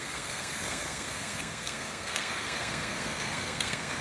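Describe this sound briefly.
Steady wash of ocean surf breaking on a rocky shoreline.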